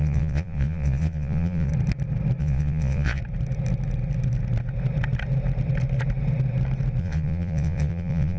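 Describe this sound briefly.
Steady low rumble of wind and road noise from a bicycle ridden at about 20–25 mph, with frequent small clicks and rattles as the bike and its camera mount jolt over the path surface.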